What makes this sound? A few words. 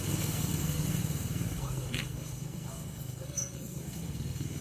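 motorcycle engine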